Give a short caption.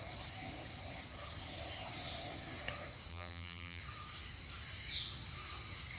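A steady, high-pitched insect drone that holds one pitch throughout, with a few faint short chirps higher up.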